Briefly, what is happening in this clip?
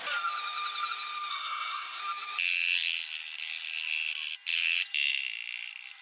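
Woodworking tool sounds in quick cuts.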